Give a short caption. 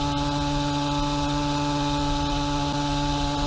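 A 50cc two-stroke pocket bike engine on a motorized bicycle running at a steady cruising speed.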